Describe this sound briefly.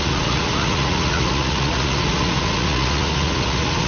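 Helicopter's engine and rotors running with a steady, loud drone and a low hum that does not change.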